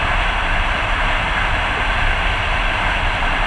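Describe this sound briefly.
Passenger train running at a steady speed, heard from inside the carriage: a continuous, even rumble of wheels on the rails.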